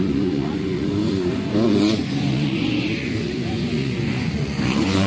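Motocross bikes racing, their engines revving up and down, with a bike passing close by about two seconds in and another near the end.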